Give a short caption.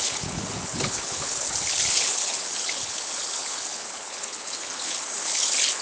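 Water showering from the rose of a plastic watering can onto bare soil, giving a raised bed a good soaking. It makes a steady spattering hiss that swells and eases several times as the can is tilted and moved.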